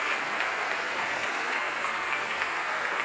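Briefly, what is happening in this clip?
Audience applause.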